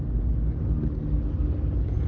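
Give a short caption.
A steady low rumble with no speech, of the kind made by nearby engine traffic or machinery.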